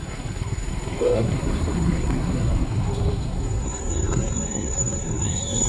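Motorcycle riding along in traffic: a steady low rumble of engine and air on the microphone. A thin, steady high whine comes in past halfway.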